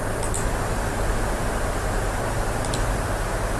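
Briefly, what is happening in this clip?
Computer mouse clicks, faint and scattered, some in quick pairs, over a steady low hiss and hum.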